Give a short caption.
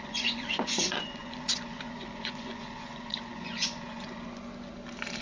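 Close-up eating sounds: small clicks, taps and wet mouth noises as a fork is used and a breaded fried snack is bitten and chewed.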